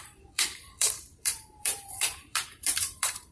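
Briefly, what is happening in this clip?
A long thin stick whacking a tree trunk again and again.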